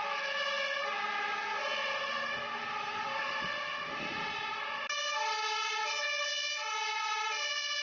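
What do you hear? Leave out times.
Fire engine's two-tone siren alternating between a high and a low pitch, the truck driving past on a priority-1 emergency call.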